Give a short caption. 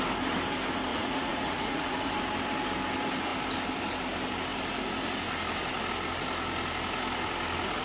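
Tracked pile driver's engine idling steadily between drives, an even hum with no hammer blows, while the post is being set plumb.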